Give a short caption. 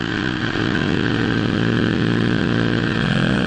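Vauxhall Cavalier Mk2 engine running at a steady idle, heard from inside the car's cabin.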